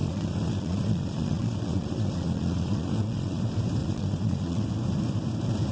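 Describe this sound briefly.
Steady rumble of a Chevrolet car driving on a rain-soaked road in heavy rain, heard from inside the cabin: tyre noise and water spray mixed with rain on the car body.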